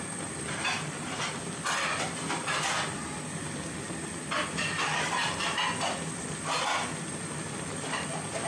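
Metal spatula scraping and stirring greens in a wok in several short bursts, the loudest about six and a half seconds in, over a steady low hiss from the simmering pan.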